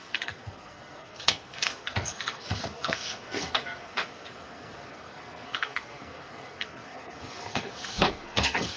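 Irregular clicks and taps from computer keyboard and mouse use, over faint steady hiss. There is a busy run of clicks from about one and a half to four and a half seconds in, a quieter stretch, then another run near the end.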